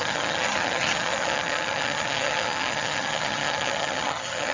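Kubota DC-105X combine harvester running steadily as it cuts and threshes rice, a continuous machine drone with a thin high whine over it.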